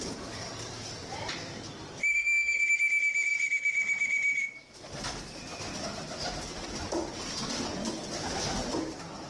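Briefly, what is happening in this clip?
Domestic pigeons cooing in a loft.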